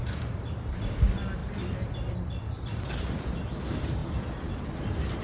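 Outdoor ambience: a steady low rumble of background noise with small birds chirping now and then, and one short thump about a second in.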